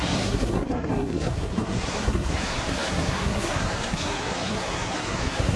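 Wind buffeting the microphone over the steady wash of rough sea surf breaking against rocks.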